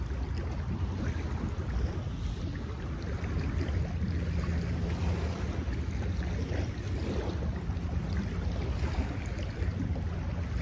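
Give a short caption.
Small lake waves lapping on a sandy, stony shore, an even wash of water, with a faint steady low hum under it.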